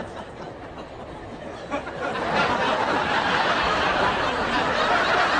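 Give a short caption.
Laughter.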